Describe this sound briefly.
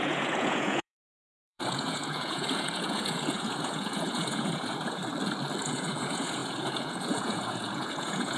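Stream water rushing and splashing over rocks, a steady full rush.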